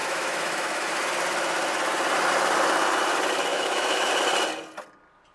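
IBM 083 punched-card sorter running a deck of cards through, its feed rollers and belts making a fast, even clatter. The clatter stops about four and a half seconds in as the run ends, followed by a faint click or two.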